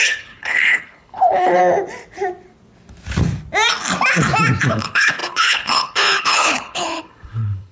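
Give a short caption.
A baby laughing in strings of short, high-pitched bursts.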